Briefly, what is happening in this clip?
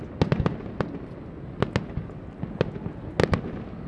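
Aerial firework shells bursting in a rapid barrage.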